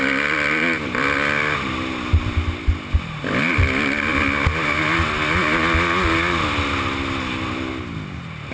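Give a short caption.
Yamaha YZ250F's 250 cc single-cylinder four-stroke engine under hard throttle while racing, its pitch rising and falling over and over as the rider accelerates, shifts and backs off.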